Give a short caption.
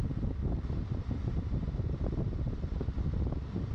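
Motorcycle riding at highway speed, heard as steady wind rush buffeting the microphone, a loud low rumble with no clear engine note above it.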